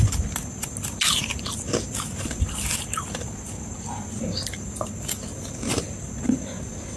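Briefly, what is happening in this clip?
Powdery freezer frost crunching as it is scooped with a metal spoon and chewed close to the microphone.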